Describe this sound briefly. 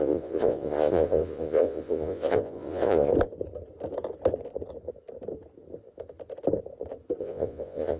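Irregular knocks, scrapes and rumbling from a phone camera being handled and moved, with no stitching rhythm from the longarm machine.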